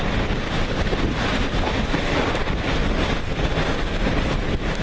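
Strong wind blowing across the microphone: a loud, steady rushing noise with no let-up.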